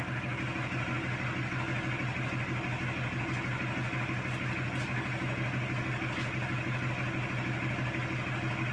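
Toyota HiAce GL Grandia van's straight-piped exhaust idling steadily at the tailpipe with an even, fast pulse, then revved briefly near the end.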